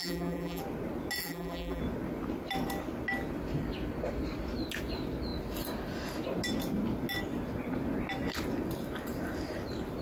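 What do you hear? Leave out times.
Metal spoon clinking against a ceramic bowl while eating, about nine sharp clinks at uneven intervals.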